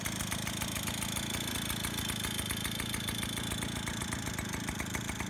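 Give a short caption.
Motobécane Mobylette AV89 moped's small single-cylinder two-stroke engine idling steadily with a rapid, even beat.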